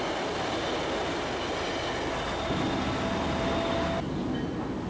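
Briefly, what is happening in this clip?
MBTA commuter rail coaches rolling past at a station platform: a steady, loud rumble of wheels on the rails.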